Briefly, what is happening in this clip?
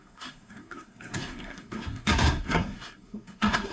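Scattered clicks and knocks of a boiler's plastic control box and wiring being handled during installation.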